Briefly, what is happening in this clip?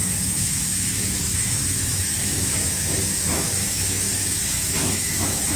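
A steady high hiss over a low hum.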